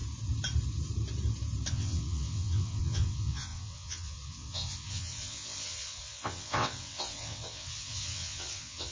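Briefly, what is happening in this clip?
Chopped garlic and ginger sizzling in hot oil in a metal wok, with a steady hiss and a spatula repeatedly scraping and clicking against the pan as it is stirred.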